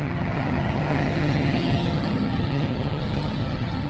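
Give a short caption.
Motor traffic passing close by on a street.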